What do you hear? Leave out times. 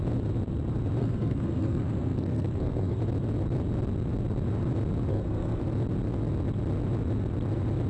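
Steady, loud, low rumbling noise from rain on an outdoor webcam's microphone, unbroken and without distinct events.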